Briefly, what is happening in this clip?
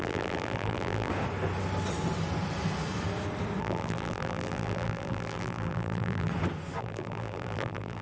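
Komatsu PC200 hydraulic excavator digging with a tilt bucket: its diesel engine running under load with a steady whine from the hydraulics.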